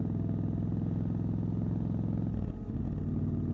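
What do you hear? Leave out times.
Triumph Scrambler 1200 XC's 1200 cc parallel-twin engine running loud and steady under way.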